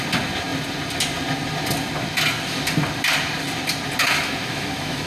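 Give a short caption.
Miele PT 5136 tumble dryer running.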